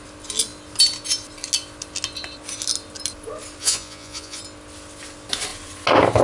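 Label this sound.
hand tools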